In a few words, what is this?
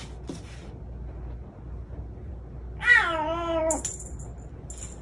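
cat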